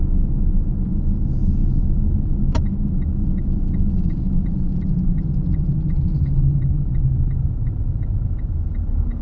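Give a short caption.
Car driving, heard from inside the cabin: steady engine and road rumble.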